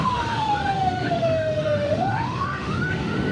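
Police siren in a slow wail: its pitch falls for about two and a half seconds, then climbs back up, with short rising chirps repeating several times a second alongside it. Steady street traffic noise runs underneath.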